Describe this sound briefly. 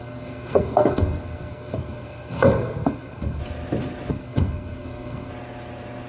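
BMW X1 front differential housing being shifted and worked by hand in a tight space, giving a few sharp knocks and clunks against the surrounding parts and wooden support blocks.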